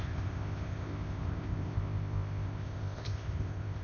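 Room tone: a steady low hum with a faint hiss, broken only by a couple of faint ticks.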